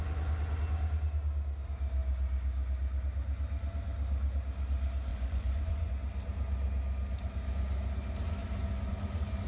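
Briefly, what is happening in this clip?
Diesel locomotives of a CSX freight, including an EMD GP40-2, rumble past with rail and wheel noise.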